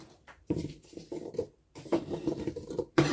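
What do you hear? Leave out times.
Diced apple chunks slid off a plastic cutting board into a pot.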